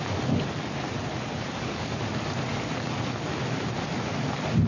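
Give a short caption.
Heavy rain pouring down in a steady hiss.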